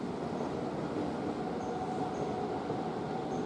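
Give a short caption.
EH500 electric locomotive hauling a container train rolling slowly past on the station track: a steady rumble that grows louder as the locomotive draws level.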